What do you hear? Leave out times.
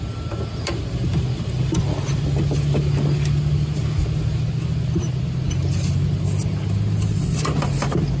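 Light metal clicks and clinks of a wrench on the oil filter adapter bolt, a few scattered through, over a low steady hum.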